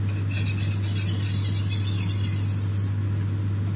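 Knife blade stroked across a small oiled sharpening stone, a steady high rasping hiss for about two and a half seconds that stops near the end: light strokes to work off the burr raised by sharpening.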